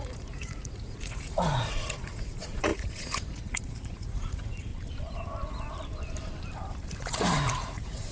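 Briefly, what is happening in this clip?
Hands squelching and sloshing through wet mud, muddy water and soaked rice straw while digging for fish.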